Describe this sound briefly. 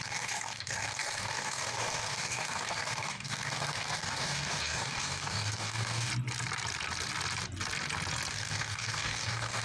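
Water poured from a steel mug into a plastic PET bottle, filling it with a steady splashing stream.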